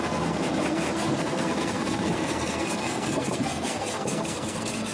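Automatic car wash heard from inside the car: rotating brushes and water spray washing over the windshield on top of a steady machinery hum, with a fast, even rhythm of strokes.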